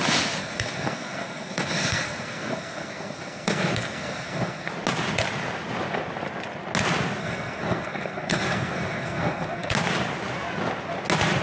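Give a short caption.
Aerial fireworks display.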